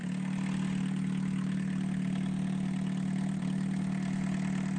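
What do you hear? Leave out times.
A 1981 Volkswagen Rabbit pickup's 1.6-litre diesel engine idling steadily, which the owner calls pretty quiet.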